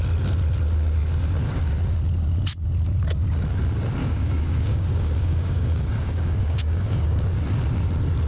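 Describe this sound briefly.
Metal lathe running while it turns an aluminum tube, in footage sped up eightfold.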